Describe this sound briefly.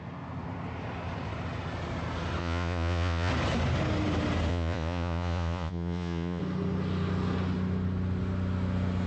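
Heavy prime-mover trucks' diesel engines going past one after another: a steady deep engine note over tyre and road noise. The sound changes abruptly a few times, where one truck's pass is cut to the next.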